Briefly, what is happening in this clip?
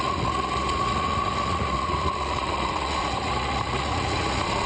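BMW GS adventure motorcycle's engine running on a rough dirt trail, its pitch rising and falling with the throttle. Occasional sharp knocks come from the bike jolting over bumps.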